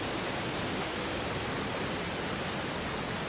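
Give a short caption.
Steady rush of a waterfall and white-water cascades, river water pouring over rock ledges close by.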